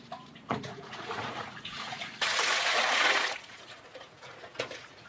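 Water poured into a metal bowl holding two goose eggs: a loud splashing pour lasting about a second, near the middle, after a softer lead-in. A few sharp knocks fall around it.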